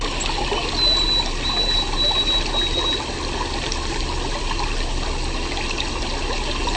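Steady trickling of running water, with a thin, high whistled note held for about two seconds, broken into a few pieces, starting about half a second in.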